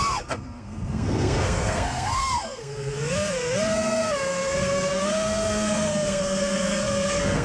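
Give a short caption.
The four brushless motors and propellers of a five-inch FPV quad whine, heard from a camera mounted on the quad.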